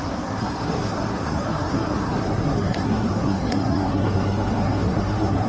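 Steady low outdoor rumble with no distinct source, growing slightly louder, with two faint sharp ticks about two and a half and three and a half seconds in.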